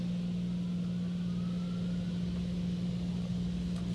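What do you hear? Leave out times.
Mark VII ChoiceWash XT touchless car wash heard from inside the car: a steady machine hum and water hissing over the car.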